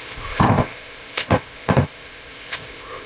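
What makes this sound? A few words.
turntable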